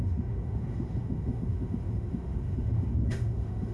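Passenger train running at speed, heard from inside the carriage: a steady low rumble, with one brief click late on.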